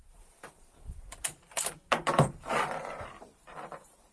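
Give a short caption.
Sharp metallic clicks and knocks of a Los-145 bolt-action rifle being loaded: cartridges handled at the bench and the bolt worked.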